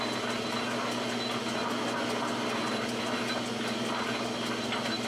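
Metal lathe running steadily while a grooving tool cuts the thread relief (back cut) into a rifle barrel at the muzzle: an even machine hum with a high steady tone and light cutting noise.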